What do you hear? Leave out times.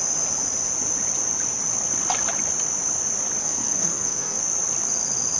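Continuous high-pitched drone of insects.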